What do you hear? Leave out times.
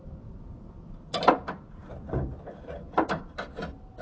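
Irregular metal clanks and rattles from hand-pumping the hydraulic cab lift jack on a Kenworth K100E cabover, raising the cab on its newly filled lift cylinder.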